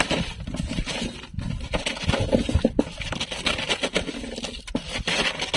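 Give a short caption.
Wind and water noise around a small boat at sea: an uneven, rising and falling rush with no steady tone.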